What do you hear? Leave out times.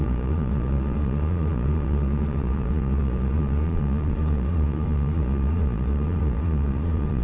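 Steady cabin noise of a Bombardier CRJ-200 in flight: the drone of its two rear-mounted General Electric CF34 turbofans and the airflow over the fuselage, a deep rumble with a thin whine held at one pitch.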